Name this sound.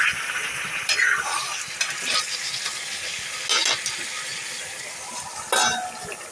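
frying pan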